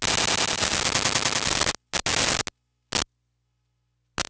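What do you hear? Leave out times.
Harsh static hiss cutting in and out in abrupt bursts, with dead silence between them.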